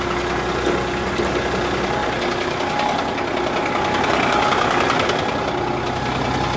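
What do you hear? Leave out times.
Heavy truck engine idling steadily.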